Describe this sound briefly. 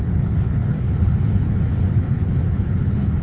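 Steady low rumble inside the cabin of a Boeing 787-10 airliner in descent, from engines and airflow over the fuselage.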